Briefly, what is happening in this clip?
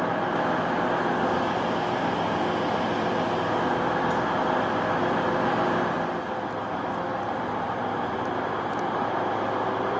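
Class 185 diesel multiple unit standing at a platform with its engines idling.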